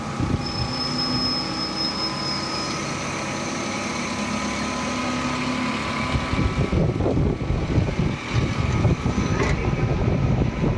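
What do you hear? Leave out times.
2008 Batliboi Sprint 20TC CNC turning center cutting a part: a steady machine hum of several tones, with irregular crackling and splashing from the coolant spray and chips.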